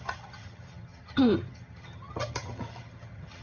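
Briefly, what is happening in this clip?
Foil seal being peeled off a tin of S-26 infant formula powder.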